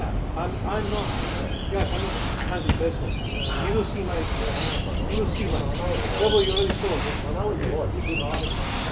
neoscenes: birds and construction workers
Bundoora VIC, Australia